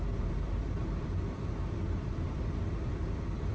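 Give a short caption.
Air conditioning blower in a BMW X5 pushing air out of a dash vent: a steady rush with a low rumble underneath from the N62 4.8-litre V8 running at a standstill.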